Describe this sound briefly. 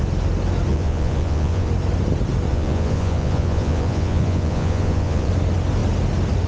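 A boat's engine running steadily as a low hum, with wind buffeting the microphone over it.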